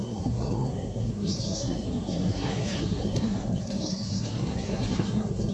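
Outdoor ambience: a steady low background rumble with a few brief bird chirps, about one and a half seconds in and again around three and a half to four and a half seconds in.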